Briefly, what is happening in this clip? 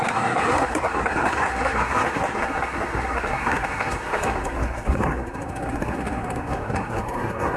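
Start of a Super Decathlon's Lycoming four-cylinder aircraft engine.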